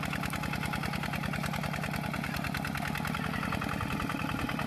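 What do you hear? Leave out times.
Kubota RT140 Plus single-cylinder diesel engine on a two-wheel walking tractor, running steadily with a rapid chugging beat while its rotary tiller churns through mud.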